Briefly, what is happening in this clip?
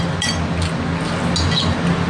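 A hand scooping food off a ceramic plate, with about a dozen light clinks on the plate, each ringing briefly, spaced irregularly; a steady low hum runs underneath.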